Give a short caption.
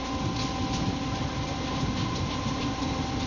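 Running noise heard inside the cab of an EMD GF6C electric locomotive under way: a steady rumble with several steady humming tones, and light clicking of the wheels on the track.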